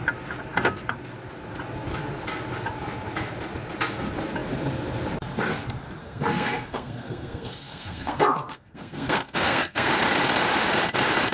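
Workshop clatter with a few sharp metal clinks from the axle and hub work. Then an impact wrench runs loudly and steadily for about two seconds on the new drive axle's hub nut.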